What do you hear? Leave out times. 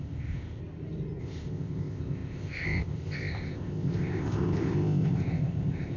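Old Ruston Hornsby stationary diesel engine running steadily with a low rumble.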